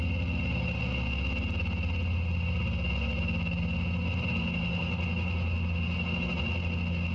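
Experimental drone from a contact-miked garden fork fitted with brass rods and springs, fed through delay and reverb pedals: a loud, dense low hum that flutters rapidly, with a steady high ringing tone above it.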